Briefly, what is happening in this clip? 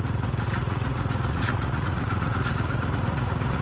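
Kubota RT-120 Plus two-wheel tractor's single-cylinder diesel engine running steadily as a low drone while it hauls a loaded rice trailer.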